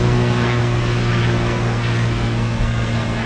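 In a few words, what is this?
engine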